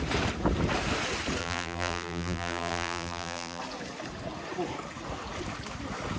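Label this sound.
water splashing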